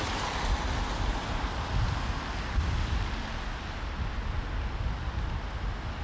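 Wind gusting on the microphone as an uneven low rumble, over a steady hiss of rain.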